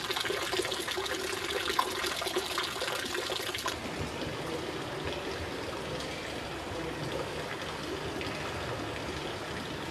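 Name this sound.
water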